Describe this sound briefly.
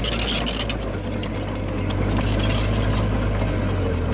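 Diesel engine of heavy earthmoving equipment running with a steady low drone that shifts in pitch a couple of times.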